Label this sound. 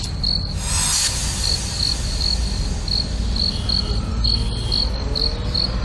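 cricket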